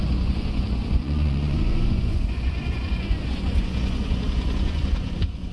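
Small 1988 Subaru Justy three-cylinder engine running at low speed, heard from inside the cabin as a steady low rumble.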